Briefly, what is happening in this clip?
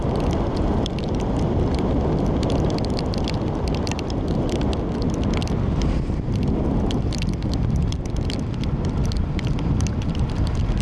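Wind rushing and buffeting over the camera microphone on a moving bike in the rain, with raindrops crackling and ticking against the camera.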